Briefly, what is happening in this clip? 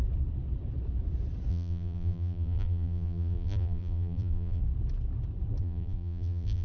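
Steady low road rumble of a car driving, heard from inside the car, with scattered sharp ticks.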